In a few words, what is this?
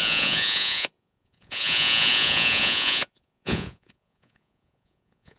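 drill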